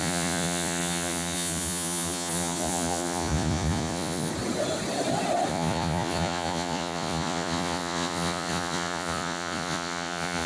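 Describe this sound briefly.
Sea surf breaking on a pebble beach, with an even roar that swells and ebbs as each wave crashes and washes up the stones.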